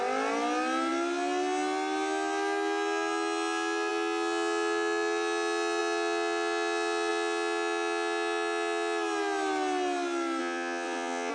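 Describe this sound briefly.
Federal Signal Model 2T two-tone electromechanical siren sounding its noon blast.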